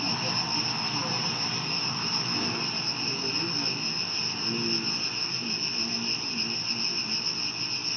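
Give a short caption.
Steady chorus of insects: a continuous high-pitched drone made of several layered tones that holds unchanged throughout.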